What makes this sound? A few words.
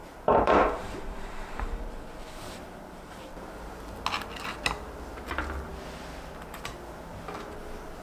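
dishes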